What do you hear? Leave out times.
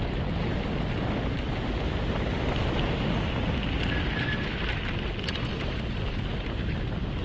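Wind buffeting the microphone of a camera moving fast along a gravel path, mixed with tyre rumble on the gravel: a steady, dense rushing noise with a few faint clicks.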